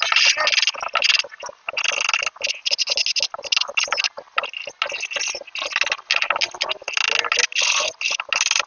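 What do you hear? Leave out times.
Sandpaper rubbed by hand over the edges of a wooden push block: short, irregular scratchy strokes, with a few light clicks as the piece is handled.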